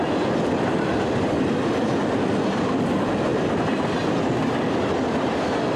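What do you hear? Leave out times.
Freight train's covered grain hopper cars rolling past close by: a loud, steady rumble and clatter of steel wheels on the rails.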